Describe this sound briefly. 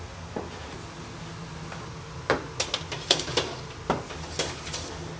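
Knife and tools tapping and knocking on a wooden baking bench while dough is cut and handled.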